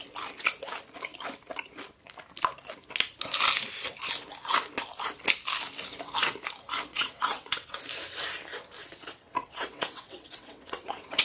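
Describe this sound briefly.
Close-miked chewing and biting of crispy fried chicken: a dense crackle of crunches from the fried crust, coming in louder clusters several times as fresh bites are taken.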